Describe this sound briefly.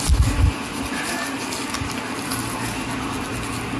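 Gloved fingertips and a tail comb scratching through dry, flaky scalp and thick hair: faint, irregular scratching and small clicks.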